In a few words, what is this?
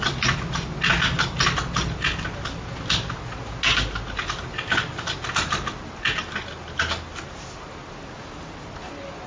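keyboard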